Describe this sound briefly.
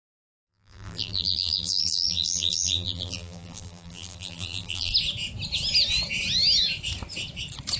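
Songbirds singing, a mix of chirps and rapid trills from several birds.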